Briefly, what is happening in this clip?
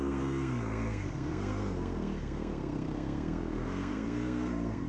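2020 Yamaha YZ450FX's 450cc single-cylinder four-stroke engine under a rider off-road, its revs rising and falling again and again as the bike accelerates and shifts.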